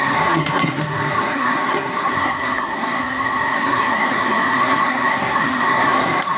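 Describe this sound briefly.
A steady mechanical drone with a constant high whine, unchanging throughout, with a few light knocks.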